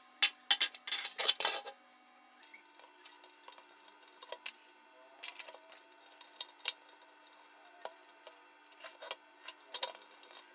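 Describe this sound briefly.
Plastic wall clock case and parts being handled and pried apart: irregular clicks, taps and knocks, some sharp and loud, over faint steady tones that change pitch a couple of times.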